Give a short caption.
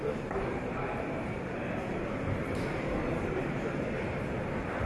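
Steady murmur of a large crowd of spectators talking indistinctly in a big sports hall.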